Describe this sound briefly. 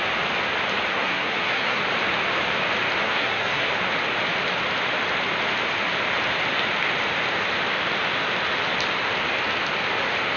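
Rain falling steadily on paving and puddles, an even hiss.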